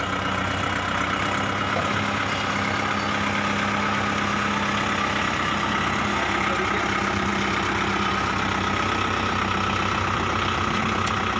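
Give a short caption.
Kubota MU4501 tractor's four-cylinder diesel engine running steadily at low speed as the tractor drives down the steel unloading ramps.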